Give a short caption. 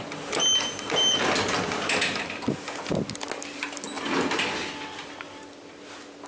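Schindler 3300 traction elevator's chime.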